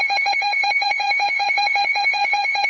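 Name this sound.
weather radio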